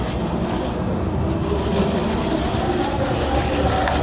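Clear plastic packaging film rustling and crackling as it is handled and drawn over the rollers of a liquid packing machine, over a steady low hum, with one sharp click near the end.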